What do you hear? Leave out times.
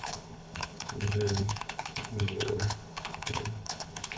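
Rapid typing on a computer keyboard: a steady run of keystroke clicks.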